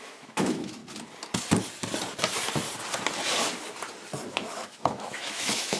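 Large corrugated cardboard box being pulled from a stack and handled: scraping and rustling of cardboard with several dull thunks as it knocks against other boxes and the floor.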